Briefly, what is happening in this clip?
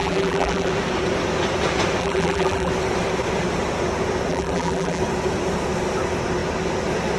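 Diesel engines of crawler excavators running steadily under load, with a constant hydraulic whine.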